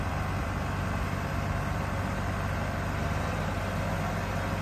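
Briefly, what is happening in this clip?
Diesel engines of a New Holland 3630 and a Sonalika 750 DI tractor running steadily and evenly, a low, unchanging engine note with no revving.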